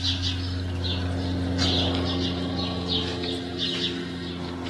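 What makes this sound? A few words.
bird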